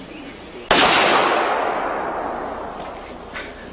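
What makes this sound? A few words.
handgun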